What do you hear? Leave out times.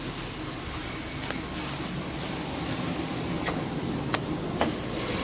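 Hummer H3's 5.3-litre V8 idling steadily, running smooth and quiet.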